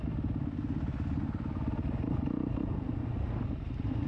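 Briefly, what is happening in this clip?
Dirt bike engine running under way on a gravel trail, with tyres crunching on loose stones.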